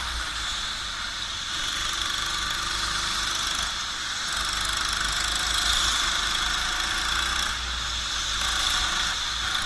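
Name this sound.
go-kart engine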